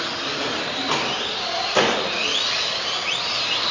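Electric motors of radio-controlled Tamiya semi trucks whining, several times rising in pitch as the trucks speed up, over a steady hiss. A sharp knock about two seconds in.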